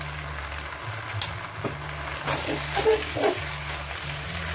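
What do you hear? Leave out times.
Noodles being stir-fried in a nonstick wok: a silicone spatula scrapes and knocks against the pan.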